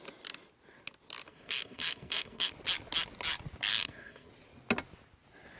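Ratchet spanner clicking in a quick, even run of about ten strokes, about three a second, as a nut is tightened down on a coach bolt through a wooden post; the clicking stops about two-thirds of the way in, with one last click after it.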